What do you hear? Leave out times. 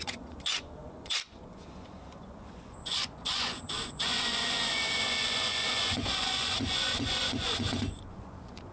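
Power drill running in several long bursts, the whine rising in pitch as each starts, with short clicks and knocks in the gaps between runs, as the hinged side piece of a wooden drawer system is screwed in place.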